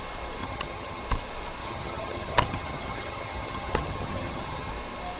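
Computer mouse clicking five or six times at uneven intervals while digits are drawn by hand on screen, over faint steady room noise.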